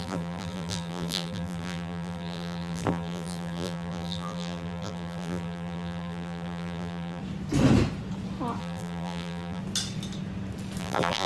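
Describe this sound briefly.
Eating at a table: scattered taps and clatters as sandwiches and cheese balls are handled on plastic plates.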